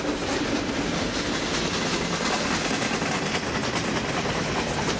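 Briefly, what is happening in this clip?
Double-stack container well cars rolling by close at hand: a steady, loud rumble of steel wheels on rail with a continuous clickety-clack of wheels over the rail.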